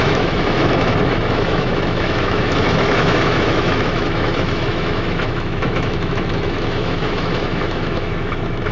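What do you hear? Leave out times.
Torrential hurricane rain hitting a car's roof and windshield, heard from inside the car.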